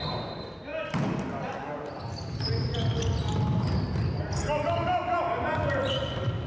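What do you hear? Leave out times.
Live basketball game sounds in a gym.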